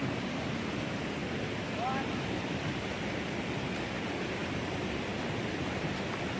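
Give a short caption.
Steady rush of creek water pouring over a small waterfall and rapids, an even, unbroken roar.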